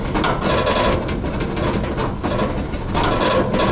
Recorded inside of a small, simple, tin, 20+ years old oven. The baking trays, grills and rods produce intricate rattle, clicks, knocks and shuffles. The was replaced a about a month later so it was the only and the last time it was used as a sound source, not a cooking machine. (sony d50)
Poznań, Poland, January 2018